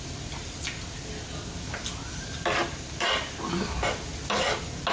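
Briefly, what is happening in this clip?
Metal spoon scraping and clinking on a wooden cutting board, scooping up fried rice.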